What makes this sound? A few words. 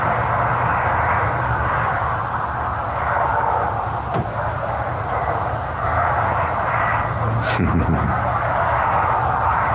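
ambience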